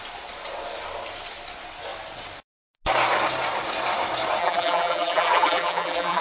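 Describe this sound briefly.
HO scale model trains running on the layout: the locomotive's motor and gears whir, and the wheels roll with fine, rapid clicking on the track.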